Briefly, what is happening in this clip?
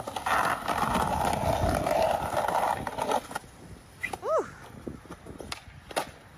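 Skateboard riding on concrete: wheels rolling with sharp clacks of the board.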